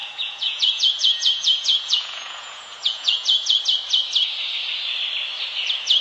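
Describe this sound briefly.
Forest wildlife calling.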